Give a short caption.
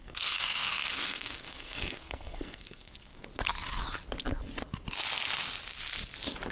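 Crispy yugwa, a Korean fried glutinous-rice snack coated in puffed rice, bitten and chewed right at the microphone.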